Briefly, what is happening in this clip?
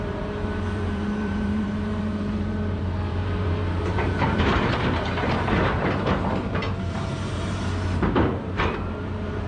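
Caterpillar 330 hydraulic excavator working: its diesel engine runs with a steady low hum, and a hydraulic whine rises and falls as the machine moves. Several harsh, noisy bursts break in.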